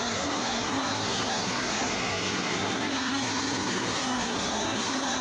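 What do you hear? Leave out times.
A field of racing karts' small engines running together at race speed: a loud, steady mix of engine noise as the pack circles the track.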